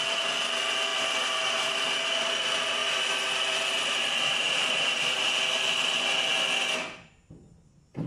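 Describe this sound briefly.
12-volt electric winch motor running steadily as it lowers the lift platform.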